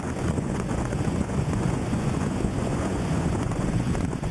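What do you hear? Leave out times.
Hexacopter's brushless motors and propellers buzzing loudly, heard from the camera mounted on the aircraft, with the pitch wavering as the throttle changes during lift-off and climb. Wind rushes over the microphone.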